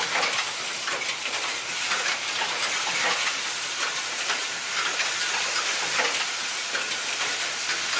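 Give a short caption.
Automatic junction-box assembly machine running steadily: vibratory bowl feeders rattling small metal parts, with a hiss of air and a dense patter of small clicks throughout.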